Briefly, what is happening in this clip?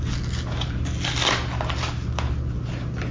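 Carton of dehydrated hash browns being opened and handled: scattered crinkles and clicks of cardboard and packaging.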